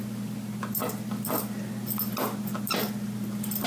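A small dog chewing and mouthing a toy. There are about five short squeaks in the second half.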